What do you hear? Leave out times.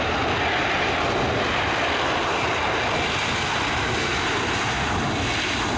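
Airbus A320 jet engines running with a steady whine as the airliner moves along the runway.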